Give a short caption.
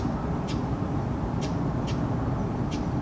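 A bird calling outside.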